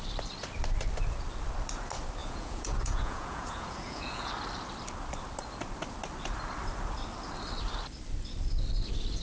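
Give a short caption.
Dry wooden sticks clacking and knocking against each other as they are fitted into a stick frame.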